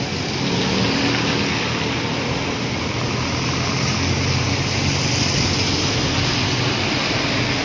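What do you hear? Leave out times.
Steady rain on a wet city street, with cars passing and their tyres hissing through the water on the road.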